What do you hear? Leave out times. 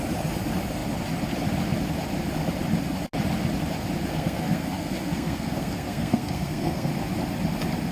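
Fast-flowing stream rushing steadily over rapids.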